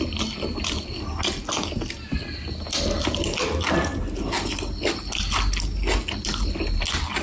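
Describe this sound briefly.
A person chewing mouthfuls of Korean spicy noodles close to the microphone, with many sharp wet clicks and smacks.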